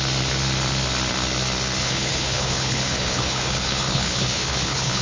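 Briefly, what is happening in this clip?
Loud, steady running of a power tool worked on a stuck common-rail diesel injector to free it, starting suddenly and holding an even level.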